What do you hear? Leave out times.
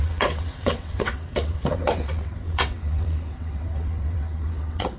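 A metal ladle stirring chopped onions in a metal pan over a wood fire, clinking sharply against the pan's sides.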